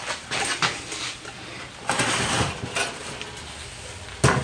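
Steel computer tower case being handled and moved on a wooden workbench: light scraping and rustling, then a single knock near the end as the case meets the bench.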